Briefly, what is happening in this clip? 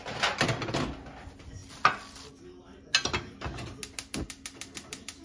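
Cookware knocks on a gas hob.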